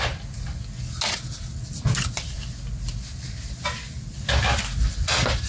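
Paper journaling cards being handled and set down: a few scattered soft rustles and light taps, the loudest about five and a half seconds in, over a low steady room hum.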